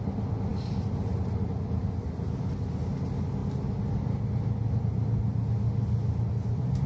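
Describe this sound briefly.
KiHa 185 series diesel railcar heard from inside the passenger cabin: its diesel engine running under load as the train gets under way, over the rumble of the running gear.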